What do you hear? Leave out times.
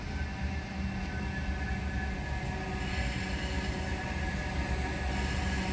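Diesel locomotive at the head of a steel freight train, approaching with its engine running in a steady low hum that grows gradually louder.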